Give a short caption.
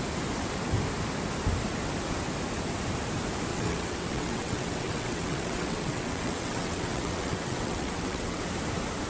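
Steady rushing roar of a mountain river in flash flood, its muddy, debris-laden water running high and fast.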